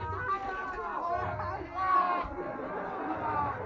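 Indistinct chatter of several voices in the audience, with no clear words.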